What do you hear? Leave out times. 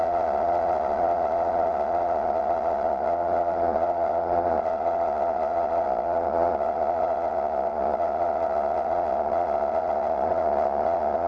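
CNC milling machine cutting a shoulder in a metal block with a Tungaloy DoForceTri indexable end mill fitted with TNGU-MJ inserts on a long-overhang holder. It makes a steady, pitched whir that holds unchanged throughout, under a light cut with spindle load at most 12%.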